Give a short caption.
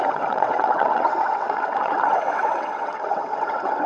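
Scuba divers' regulator exhaust bubbles gurgling, heard underwater over a steady wash of water noise.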